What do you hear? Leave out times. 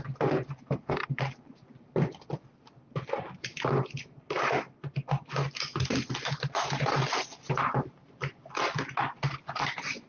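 Trading-card hobby boxes and packs being torn open and handled by hand: irregular rustling, crinkling and tearing of wrapping, cardboard and paper, in short bursts with brief pauses.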